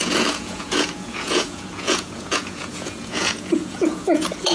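A person chewing crunchy chips, a string of short crunches. Near the end, short bursts of laughter are the loudest sound.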